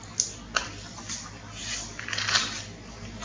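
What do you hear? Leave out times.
Small monkey eating and moving on a branch.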